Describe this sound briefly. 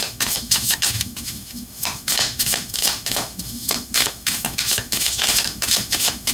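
A small tarot deck being shuffled overhand by hand.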